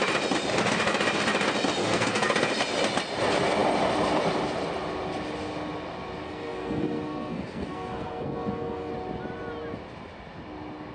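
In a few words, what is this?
train horn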